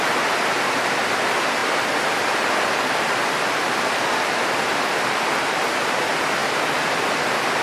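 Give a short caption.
Steady rain falling, a continuous even hiss that does not change.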